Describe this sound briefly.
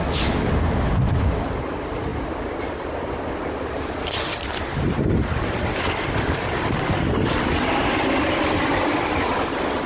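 Steady outdoor background noise with low wind rumble on the microphone and a few soft handling bumps.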